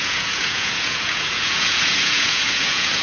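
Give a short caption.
N gauge model train running along the layout track.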